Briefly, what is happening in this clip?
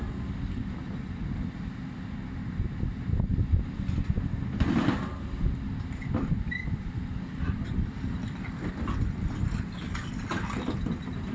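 A 33-tonne excavator's engine and hydraulics running steadily under load.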